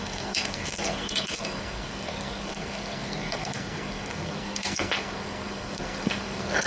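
Light metallic clicks and clinks of a steel feeler gauge being handled and its blades fed into the gap between rocker arm and valve while the exhaust valve clearance is set. The clicks come in small clusters about half a second in and again about four and a half seconds in, with one more near the end.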